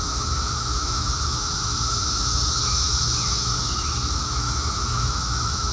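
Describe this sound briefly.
A chorus of cicadas droning without a break, a steady wall of sound with a lower and a higher pitch held side by side.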